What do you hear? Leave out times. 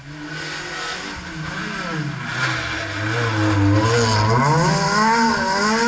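Rally car engine on a gravel stage: revs drop low as it slows into the hairpin.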